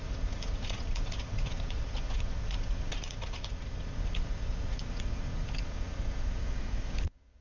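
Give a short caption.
Computer keyboard typing, irregular key clicks in quick runs, over a loud steady low hum.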